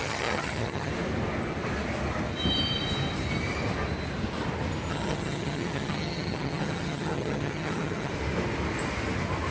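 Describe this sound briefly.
Freight train hopper cars rolling past, steel wheels rumbling on the rails.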